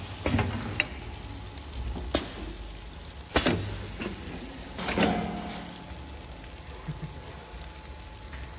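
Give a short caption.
Automatic nurungji (rice cracker) machine running with a steady low hum and a faint whine, broken by sharp metallic clanks and clacks from its hot plates, press and crack-removing bar as it cycles.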